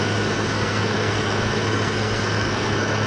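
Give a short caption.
John Deere 8850's V8 diesel engine running steadily under load as the tractor pulls a 50-foot tillage harrow, with a deep, even drone that holds one pitch throughout.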